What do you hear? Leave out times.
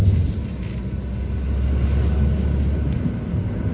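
Steady low rumble of engine and road noise heard from inside a moving vehicle.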